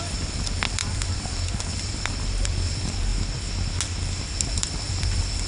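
Wood fire in a bonfire stand crackling, with a handful of sharp pops at irregular intervals.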